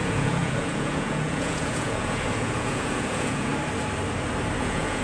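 Small electric drum coffee roaster running, its motor and fans making a steady hum.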